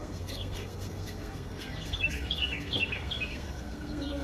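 Small birds chirping in quick, short, falling notes, busiest from about two to three and a half seconds in.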